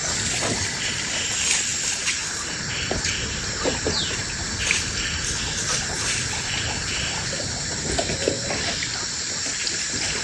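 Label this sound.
insects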